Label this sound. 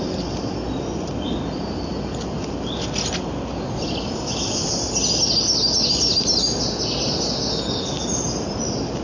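bird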